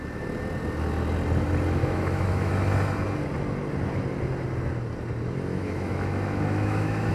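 Yamaha Vixion R 155 VVA's single-cylinder four-stroke engine running steadily under way, its pitch rising near the end as the bike gathers speed.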